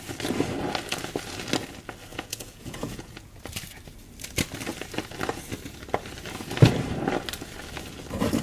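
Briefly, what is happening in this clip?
Hands crushing and crumbling dry, brittle chunks and powder: an irregular, dense crunching and crackling over a fine gritty hiss, with louder snaps now and then.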